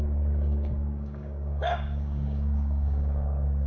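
A dog barks once about two seconds in, over a steady low hum.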